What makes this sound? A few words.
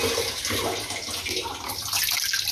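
washing machine water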